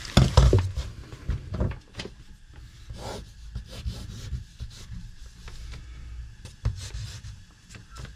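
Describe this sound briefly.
Hands rubbing and handling a paper template taped with masking tape on a wooden workbench top.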